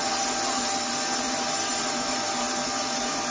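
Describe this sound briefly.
SCM Morbidelli CX 100 CNC panel machining centre cutting melamine-faced particleboard.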